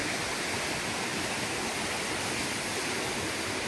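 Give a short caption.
Waterfall and stream.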